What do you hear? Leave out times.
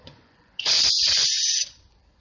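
Chinese-made cordless impact wrench on its high (H) setting hammering car wheel nuts loose.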